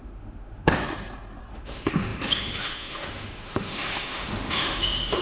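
Tennis rally on a clay court: a sharp racket-on-ball hit about half a second in, the loudest sound, then a few more hits and bounces at irregular spacing, with shoes scuffing and sliding on the clay. The knocks ring out in a large indoor hall.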